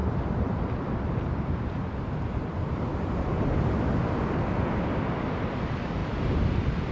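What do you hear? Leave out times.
Wind buffeting the microphone over the steady rush of surf breaking on the beach.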